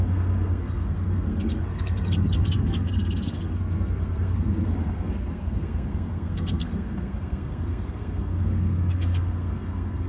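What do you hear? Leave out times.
Small songbirds giving scattered short chirps and calls.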